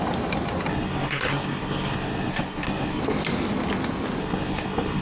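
Sheet of origami paper being folded and creased by hand on a wooden table: scattered short crackles and soft taps of the paper, loudest about a second in, over a steady background hiss.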